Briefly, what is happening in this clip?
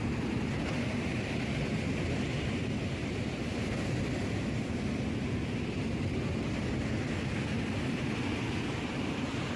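Sea surf washing on the beach.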